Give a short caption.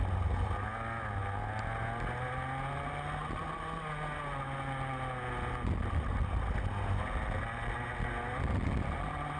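Rotax Mini Max 125cc two-stroke kart engine at racing speed, heard onboard.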